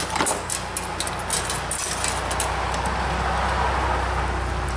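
Light clicks and clinks of hand tools and a metal brake line being handled on a steel workbench, over the steady low hum of an engine running nearby; the hum grows louder about one and a half seconds in.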